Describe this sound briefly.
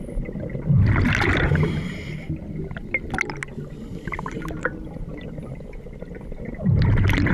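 Scuba diver breathing through a regulator underwater.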